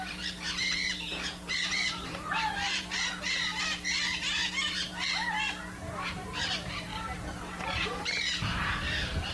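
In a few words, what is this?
bird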